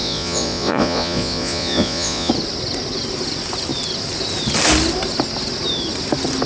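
Peanut plants rustling and snapping as they are pulled and stripped by hand, with sharp snaps about a second in and near the end and a short rustle a little past the middle. Under it a steady high insect drone and a short falling chirp repeating about once a second.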